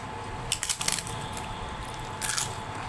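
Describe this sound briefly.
Close-up eating sounds.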